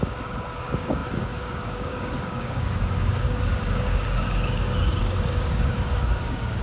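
Motorboat engine running steadily, a low rumble that grows a little louder about two and a half seconds in.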